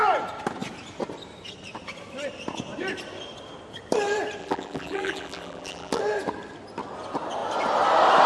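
Tennis racquets striking the ball in a fast exchange of volleys, a string of sharp pops with short shouts from the players between some of the shots. From about seven seconds in, crowd cheering and applause swells up at the end of the point.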